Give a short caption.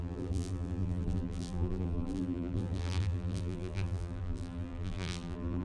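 Brown sugar being shaken and tapped through a fine mesh strainer onto a rack of ribs.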